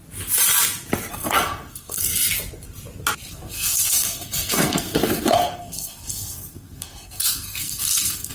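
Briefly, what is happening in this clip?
Small plastic glitter tubes and pots being handled, shaken and opened by hand: a string of irregular clicks, rattles and scrapes of plastic lids and containers.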